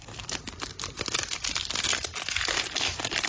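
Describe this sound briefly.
Topps Chrome trading-card pack's foil wrapper crinkling and being torn open by hand.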